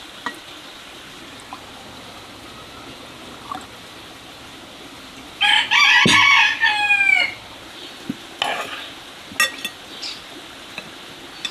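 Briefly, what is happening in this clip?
Domestic farmyard fowl calling.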